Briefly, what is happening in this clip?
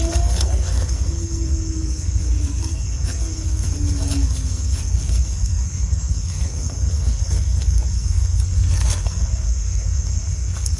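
Steady high-pitched insect chorus over a low rumble, with scattered faint ticks.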